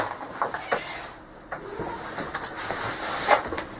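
A pet tabby cat making faint calls, mixed with light knocks and rustling.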